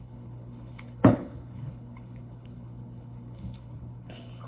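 Hands squishing and kneading wet edible slime in a glass bowl, with one loud thump about a second in and a few softer squelches later.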